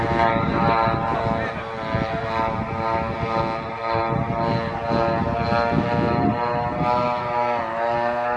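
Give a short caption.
Extreme Flight 85-inch Extra 300 EXP radio-controlled aerobatic plane flying, its motor and propeller running continuously. The pitch holds steady for long stretches and falls and rises again a few times.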